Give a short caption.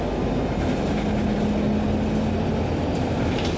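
Alexander Dennis Enviro200 MMC single-deck diesel bus heard from inside the cabin while driving: a steady engine and road rumble with occasional rattles of the fittings.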